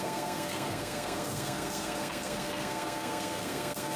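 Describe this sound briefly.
Light metallic clicks and ticks as a punch former is turned and set by hand, over a steady machine hum with several steady tones.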